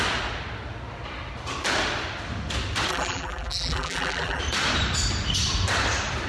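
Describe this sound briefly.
A squash rally.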